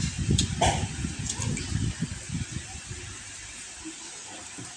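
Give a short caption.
Close-up eating sounds of a man chewing crispy deep-fried pork belly (lechon kawali) with rice: scattered crunches and wet mouth clicks.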